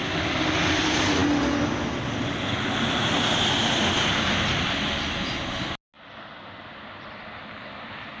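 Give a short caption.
Intercity buses passing at speed on a highway, engine and tyre noise swelling as each one approaches and fading as it goes by, several times over. Two brief dropouts break the sound.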